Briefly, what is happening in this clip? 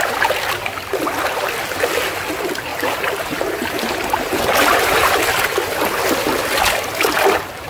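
Small choppy waves lapping and splashing against a concrete dam wall and the bank, coming in irregular surges with a few sharper slaps.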